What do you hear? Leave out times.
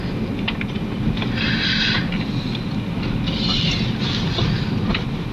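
Steady low road and engine rumble inside the cabin of a moving Vauxhall Vectra taxi, with two brief swells of hiss and a few faint clicks.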